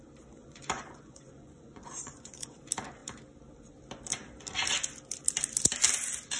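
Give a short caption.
Plastic pony beads clicking and rustling as fingers work a string through a beaded kandi cuff.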